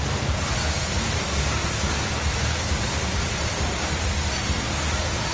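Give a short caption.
Air bike's fan spinning fast under hard pedalling and arm pushing, a steady rushing whoosh of air.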